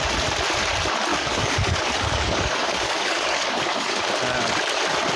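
Water gushing from a pipe into a plastic-lined pit that is already partly full, a steady splashing rush.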